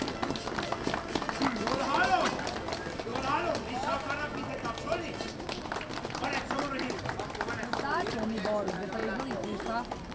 santa on corner
santas show ends...